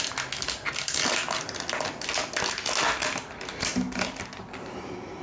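Foil wrapper of a trading-card pack crinkling as it is handled and opened by hand, a dense run of crackles that dies down about three seconds in.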